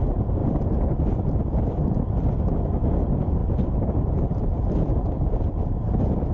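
Loud, steady wind buffeting on the microphone, a dense low rumble, with faint scattered ticks above it.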